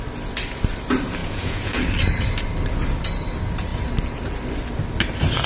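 Scattered light clicks and taps of handling on a workbench, irregular, the sharpest about one and a half seconds in, over a faint steady high tone and low background rumble.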